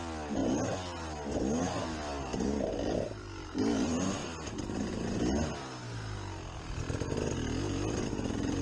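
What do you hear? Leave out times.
Enduro dirt-bike engine working up a steep rocky climb, its revs rising and falling with the throttle.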